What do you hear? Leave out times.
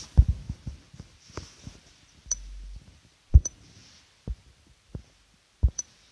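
Light taps of a fingertip on a phone's touchscreen, picked up by the phone's own microphone.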